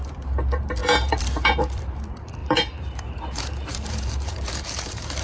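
A cast iron handle clinking against a cast iron griddle lid as it is worked into the lid's slot: a few sharp metal clinks, the loudest about a second in. Plastic wrap crinkles under the lid later on.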